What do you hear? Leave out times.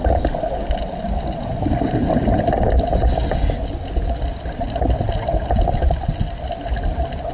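Muffled underwater sound heard through an action camera's waterproof housing: a steady hum.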